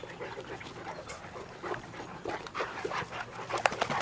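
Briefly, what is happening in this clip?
Two Cane Corso dogs play-fighting, panting hard.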